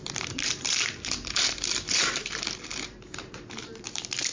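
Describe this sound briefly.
Foil trading card pack wrappers being torn open and crinkled by hand. They crackle in repeated bursts with short lulls between.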